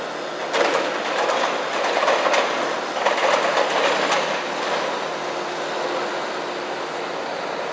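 Compact excavator's engine running with a steady hum, its bucket scraping and digging into dirt and broken pavement in a louder, clattering stretch of a few seconds, after which only the steady engine hum remains.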